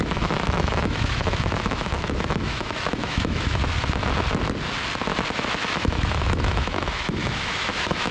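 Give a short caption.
Professional fireworks display.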